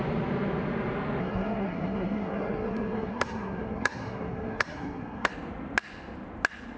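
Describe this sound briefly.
A wooden baton strikes the spine of the Silver Fox Bushcraft Knife, driving the blade down through a log to split out a spoon blank. Each blow is a sharp, ringing knock.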